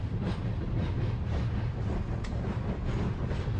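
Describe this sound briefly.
Freight train of covered hopper cars rolling past at close range: a steady low rumble of wheels on rail, with irregular clicks and clacks as the wheels pass over rail joints.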